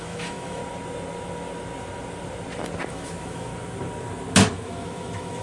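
Steady hum of an M7 railcar under way, heard inside its restroom. About four seconds in, a sharp loud clack as the plastic toilet seat is raised and knocks back, with a smaller knock a second later. Near the end the train's horn starts, a steady chord of several tones.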